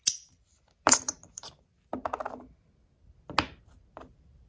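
Metal fidget parts of a Comma 2.0 clicking and clinking as they are handled and taken apart: a few sharp clicks, a louder click with a short ring about half a second in, a quick run of small clicks a little later, and one more click near the end.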